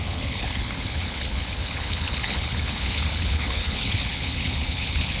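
Lawn sprinkler spraying water onto grass and pavement: a steady hiss with faint pattering of droplets, over a low rumble.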